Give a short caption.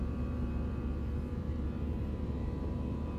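Jet airliner cabin noise: the engines and airflow make a steady, heavy drone with a few constant tones, heard from inside the passenger cabin.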